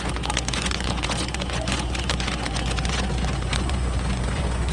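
Kettle corn popping in a large steel pot, kernels bursting in a dense, rapid crackle in the hot sugar as it is stirred, over a steady low hum.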